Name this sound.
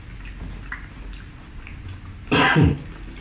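cough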